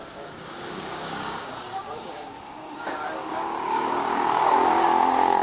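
A motor vehicle's engine drawing closer, growing louder from about two and a half seconds in and loudest near the end.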